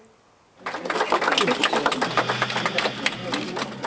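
A moment of near silence, then voices with a dense, irregular clatter of sharp clicks.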